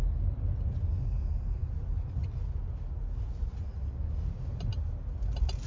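Steady low rumble of a car heard from inside its cabin as it moves slowly in traffic, with a few faint clicks.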